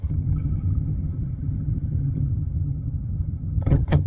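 Steady low road rumble inside a moving car's cabin. Near the end, a sharp click from the interior door handle and latch as the door is opened.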